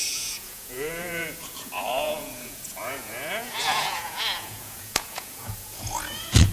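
Young actors making wordless vocal noises, wavering bleat-like calls and grunts, as cavemen on stage. A sharp click comes about five seconds in and a thump a second or so later.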